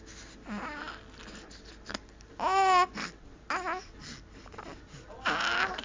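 A young baby cooing and babbling in short vocal bursts, the loudest a wavering, high squeal about two and a half seconds in.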